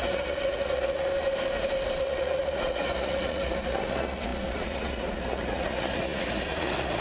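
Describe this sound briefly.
Freight train's tank cars and covered hoppers rolling past at steady speed, steel wheels running on the rails.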